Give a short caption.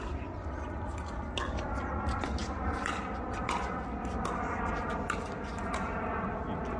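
Pickleball rally: about six sharp pops of the hard plastic ball struck by paddles and bouncing on the court, spaced irregularly, over a steady low rumble.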